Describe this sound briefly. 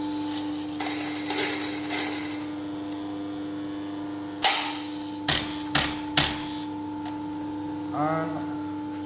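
Commercial coffee burr grinder running with a steady motor hum while it is purged.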